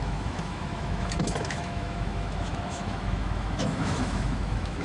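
Driver's door of a 2008 Peterbilt 388 truck cab being opened by its paddle handle: a sharp latch clack about one and a half seconds in, then a few lighter knocks and rustles.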